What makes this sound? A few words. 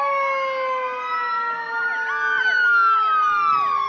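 siren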